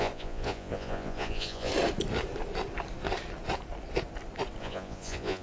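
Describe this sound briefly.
Close-miked eating: wet chewing and biting with many quick small mouth clicks, and a few louder, longer mouth sounds now and then.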